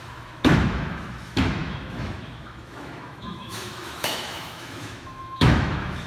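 Two-piece Mizuno Covert USA bat with an alloy barrel striking baseballs: a series of about five sharp hits and thuds, each with a short ringing tail, the loudest about half a second in and about five and a half seconds in.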